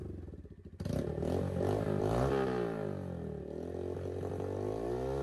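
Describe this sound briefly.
Bajaj Pulsar N160's single-cylinder engine revved repeatedly through Austin Racing silencers in a dual-side, four-silencer exhaust.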